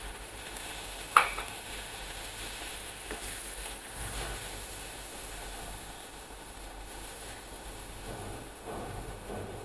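Water poured into a wok of simmering puti fish curry, then a wooden spatula stirring through the gravy, with a sharp knock about a second in. A steady low hum runs underneath.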